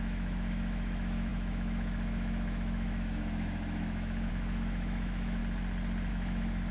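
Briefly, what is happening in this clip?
Compact tractor-loader-backhoe's diesel engine running steadily while the loader carries a load, with a few brief higher notes along the way.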